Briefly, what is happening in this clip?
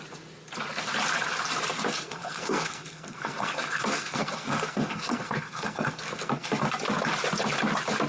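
Spoon stirring beer enhancer into water, sloshing with rapid clicks and knocks against the vessel, stopping briefly a few times; the stirring is to break up clumps of enhancer.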